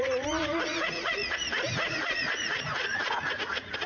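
Laughter, a long run of quick pulses that goes on throughout.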